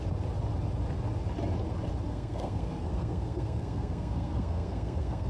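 Off-road SUV's engine running steadily at low revs as the vehicle creeps down a steep rock slope, with a few faint ticks over the low rumble.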